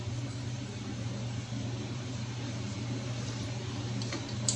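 Steady low mechanical hum of background machinery, with a few light clicks near the end from hand tools being worked in the engine bay.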